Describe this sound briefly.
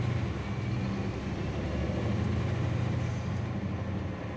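Caterpillar C13 diesel engine and ZF Ecomat six-speed automatic transmission of a NABI 40-SFW transit bus, heard from the back seat.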